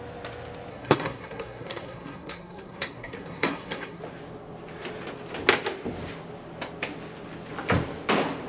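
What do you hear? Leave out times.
Clatter and knocks of a cash register's plastic coin tray and a metal cash box being handled on a countertop: sharp clicks and thuds at irregular intervals throughout.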